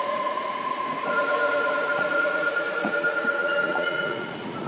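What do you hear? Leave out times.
Fukuoka City Subway 2000 series train heard from inside the car: several steady whining tones from its Hitachi GTO inverter over wheel and track rumble.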